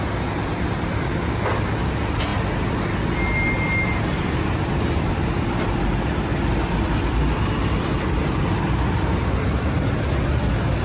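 City street traffic: cars, taxis and a city bus running, a steady wash of engine and tyre noise, strongest in the low end.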